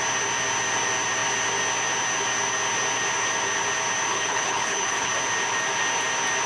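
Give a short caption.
Metal lathe running at a steady speed, its spindle just up to speed, with a steady high whine from the motor and gearing over a low hum.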